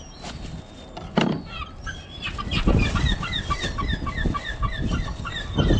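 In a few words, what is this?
bird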